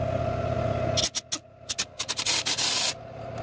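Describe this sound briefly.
Pneumatic impact wrench driving the threaded rods of a coil-spring compressor on a car's front strut, in several short bursts of rapid hammering.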